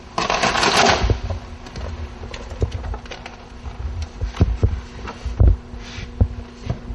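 Paper and a spiral-bound book being handled: a loud rustle of sheets about half a second to half a second in, then scattered light taps and soft thumps as pages are leafed through, over a faint steady hum.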